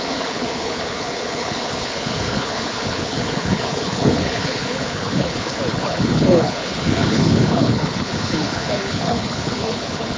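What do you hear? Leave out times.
Steady hiss of steam venting from GWR Castle-class steam locomotives standing in steam, with a crowd talking.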